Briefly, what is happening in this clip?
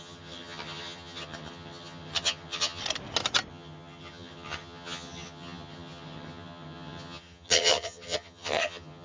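Light clicks, knocks and clatter of an Alpkit Brukit stove being unpacked and assembled, its pot, burner and plastic parts handled and fitted onto a gas canister.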